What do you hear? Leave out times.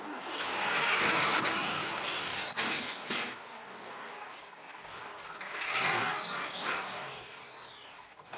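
A tipper lorry's engine starts and runs hard as the lorry pulls away, surging in loudness several times. It is cut through by several high squeals that fall in pitch.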